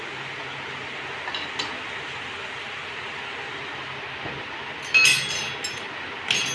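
Steel hand tools clinking against a motorcycle's magneto rotor as it is held and its nut tightened, over steady background noise; a few sharp metallic clinks come in the last three seconds.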